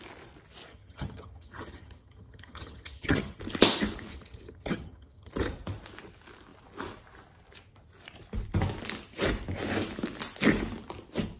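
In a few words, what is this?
slime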